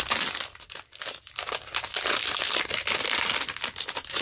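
Shiny plastic blind-bag pouch being torn open and crinkled by hand: a dense, irregular run of crackles that grows busier in the second half.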